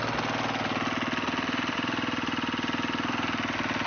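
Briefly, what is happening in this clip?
2013 KTM 450 SX-F motocross bike's single-cylinder four-stroke engine.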